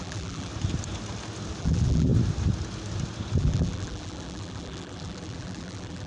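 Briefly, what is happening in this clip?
A heavy hail and sleety snow shower falling on a tiled roof, a steady pattering hiss.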